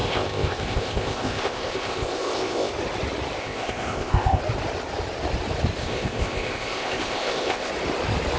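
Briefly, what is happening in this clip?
Sea surf breaking and washing onto a sandy beach, with wind buffeting the microphone as a low rumble.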